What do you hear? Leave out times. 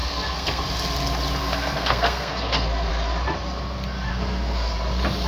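A large diesel engine running steadily at a constant speed.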